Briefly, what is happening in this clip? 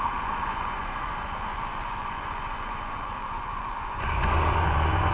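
Motorcycle riding on the road, with engine and wind noise.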